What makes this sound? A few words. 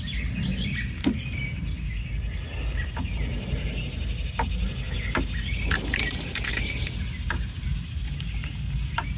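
vinyl handling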